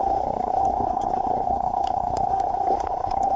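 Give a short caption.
Underwater sound of shallow water surging over a rocky reef: a low rumble of moving water with constant crackling clicks.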